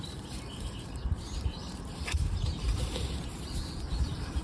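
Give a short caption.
Small birds chirping repeatedly in the background, with rustling and a few dull bumps from hands working a pine bonsai's roots and soil into a plastic pot close by.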